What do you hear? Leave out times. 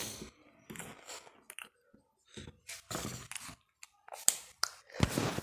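Whiteboard marker scraping and squeaking across a whiteboard in short, scratchy strokes as a line of handwriting is written.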